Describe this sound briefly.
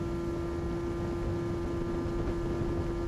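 1990 Mercury 25 hp outboard motor running at a steady cruising speed, pushing an aluminium boat along.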